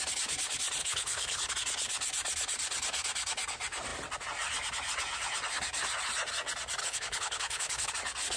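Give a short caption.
Leather upper of a boot being hand-sanded or rubbed with rapid back-and-forth strokes, making a steady scratchy hiss.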